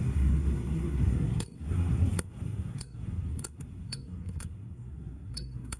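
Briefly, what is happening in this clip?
Brushed-chrome 2003 Zippo lighter's hinged lid flicked open and snapped shut over and over.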